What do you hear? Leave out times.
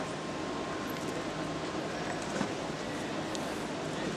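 Indistinct voices and chatter echoing in a large indoor gym over a steady low hum.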